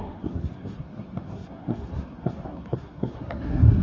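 Marker pen writing on a whiteboard: a series of short, irregular strokes and light taps.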